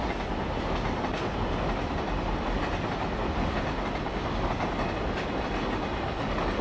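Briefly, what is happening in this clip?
JR Freight container trains of Koki flatcars rolling past, a steady rush of wheels on rail with a clickety-clack over the joints.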